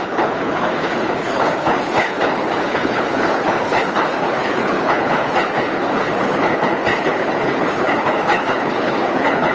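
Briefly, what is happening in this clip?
R62A subway train pulling out of an underground station and speeding up past the listener.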